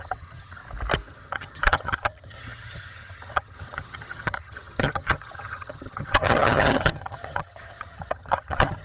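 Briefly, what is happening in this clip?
Close rustling with irregular knocks and clicks from an airsoft player's gear, rifle and steps as he moves.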